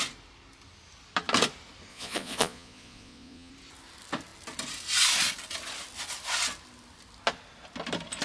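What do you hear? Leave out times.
A pizza peel scraping and sliding on the baking stone of a wood-fired Ooni pizza oven as a pizza is turned, in several short rasping strokes.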